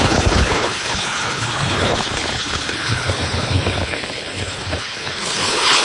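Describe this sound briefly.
Model train running on the track.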